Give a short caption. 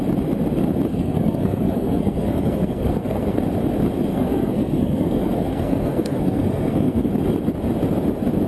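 A car cruising at highway speed: a steady, low rumble of wind, tyre and engine noise that holds even throughout.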